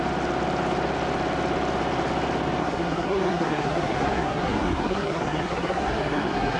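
A hired river day launch's motor running steadily as the boat cruises slowly, a constant hum with no change in pitch.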